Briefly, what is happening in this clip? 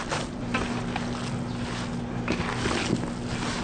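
Gloved hands kneading and squeezing a large steel bowl of raw ground meat with chopped vegetables: continuous wet squishing and sloshing with a few louder slaps.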